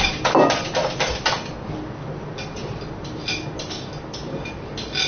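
A fork clinking against a small ceramic bowl while eggs are beaten: quick, dense taps for about two seconds. Then scattered clicks follow as the fork scrapes the beaten egg out of the bowl.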